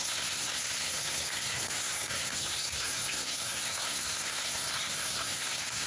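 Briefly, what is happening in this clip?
Chicken chapli kebabs shallow-frying in hot oil in a pan: a steady sizzle with dense fine crackling.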